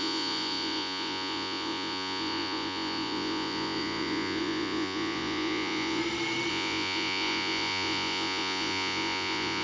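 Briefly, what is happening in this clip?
The four jet engines of a Boeing 747-400 freighter whine steadily as it taxis and turns onto the runway.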